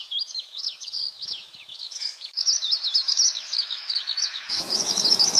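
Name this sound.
birds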